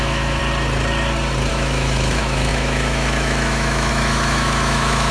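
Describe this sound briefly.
Small gasoline engine of a log splitter running steadily at constant speed.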